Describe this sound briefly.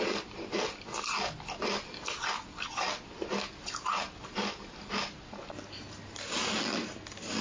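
Close-up crunching of hard, frost-powdered ice chunks as they are bitten and chewed.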